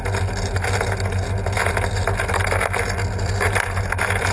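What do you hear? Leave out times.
Steady low machine hum from the motor driving the kinetic self-assembly sculpture, with a continuous scatter of small knocks and rattles as the red-and-blue balls tumble and clump together in the bowl.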